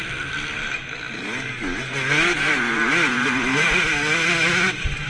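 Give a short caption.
Motocross dirt bike engine revving hard, its note climbing and dropping again and again as the rider accelerates, shifts and backs off around a dirt track.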